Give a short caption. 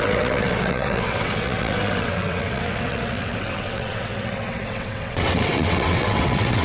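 Kubota tractor's diesel engine running under load as it pushes through heavy mud, its pitch swinging up and settling at each new push.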